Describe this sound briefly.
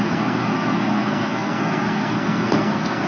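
Kitchen knife cutting clam meat on a plastic cutting board.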